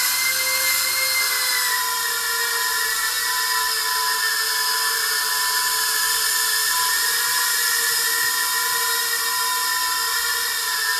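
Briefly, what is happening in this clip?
Eachine Turbine QX70 micro FPV quadcopter in flight.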